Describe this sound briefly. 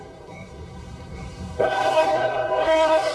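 A Union Pacific GP60 diesel locomotive's multi-chime air horn sounds three long blasts, the last one the longest, sounded for the street crossing ahead. After the horn stops, the locomotive rumbles low.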